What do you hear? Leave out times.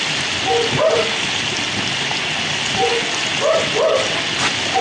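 Goose meat and potatoes sizzling steadily in a saj over a fire.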